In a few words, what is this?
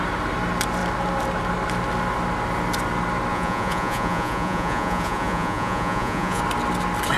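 machine hum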